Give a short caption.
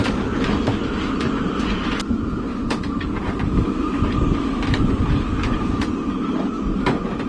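Electrical cable being pulled through a boat's heads locker, with many irregular clicks and rattles as it drags against the fittings, over a steady low hum and a thin whine.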